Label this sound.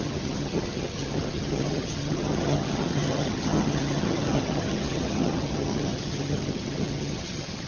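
thunder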